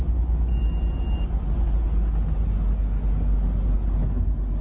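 Car on the move: a steady, loud low rumble of road and engine noise, with a short faint high beep about half a second in.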